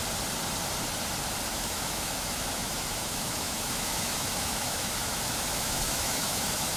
Mons, Belgium - Wind in the trees
A strong wind is blowing in the poplar trees. Weather is not very good, would it be a good time to hear a simple wind in the trees ?
October 2017